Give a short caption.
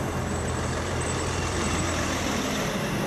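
A convoy of heavy semi-trucks driving past with their diesel engines running loudly.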